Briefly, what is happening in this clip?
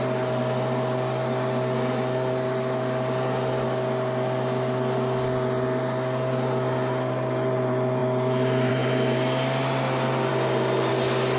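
Handheld Stihl gas leaf blower's two-stroke engine running steadily, with the rush of air from the nozzle as it blows dry leaves.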